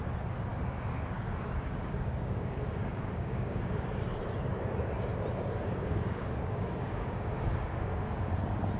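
Steady road-traffic rumble as cars drive past close by, growing slightly louder, with one car going past near the end.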